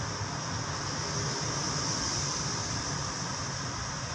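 Steady engine, tyre and wind noise inside the cabin of a manual car cruising in sixth gear at highway speed, about 90 km/h.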